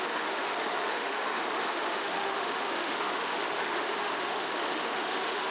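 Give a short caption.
Tiny air-cooled single-cylinder gasoline engine of a model locomotive running steadily at speed.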